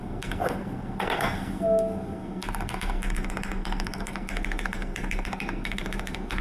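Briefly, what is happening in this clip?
Typing on a custom o-ring-mounted mechanical keyboard with lubed Cherry MX Red linear switches, a UHMWPE plate and GMK keycaps, keystrokes in quick runs.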